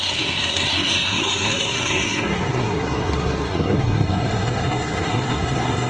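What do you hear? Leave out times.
Pompong longboat engines running at speed over rushing water.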